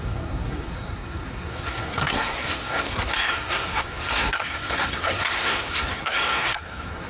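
A series of irregular sharp wooden knocks and thuds from a six-foot staff (rokushaku bō) in use, about a dozen over four seconds, beginning about two seconds in. The sound cuts off suddenly near the end.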